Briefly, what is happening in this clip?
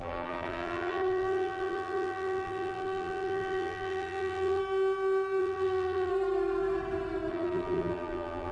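Air-raid siren wailing.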